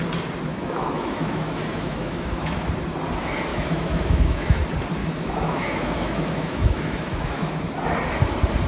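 Concept2 rowing machine's air-resistance flywheel whooshing as it is rowed, swelling and fading with the strokes, with a few light knocks.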